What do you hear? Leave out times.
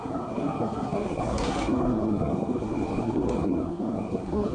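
Thunder rumbling long and low over steady rain.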